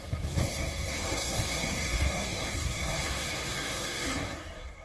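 Brushless electric motor (G46, 670kv) spinning a 12x8 propeller on a Seagull 40 RC model as it taxis on grass: a steady motor whine and prop hum, rising sharply under half a second in, then winding down in pitch about four seconds in as the throttle comes back.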